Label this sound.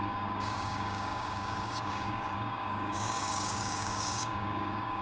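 welding torch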